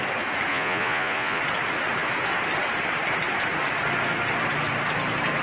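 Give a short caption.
Heavy rain falling steadily, an even rushing hiss with no letup.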